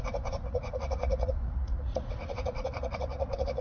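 Poker chip scraping the coating off a scratch-off lottery ticket on a tabletop: a quick run of short rasping strokes.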